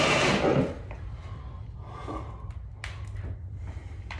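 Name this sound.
power tool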